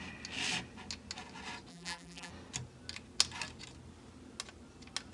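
Irregular light clicks and taps of a screwdriver against the plastic insides of an opened Microsoft Surface Precision Mouse, with a brief scrape about half a second in.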